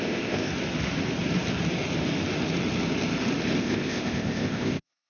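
OO gauge model train running along the track: a steady rumble of wheels and motor that grows a little louder, then cuts off suddenly about five seconds in.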